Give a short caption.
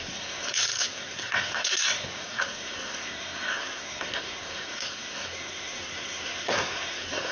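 Small metal clicks and clinks as a wristwatch with a metal link bracelet is handled and set down on a wooden table.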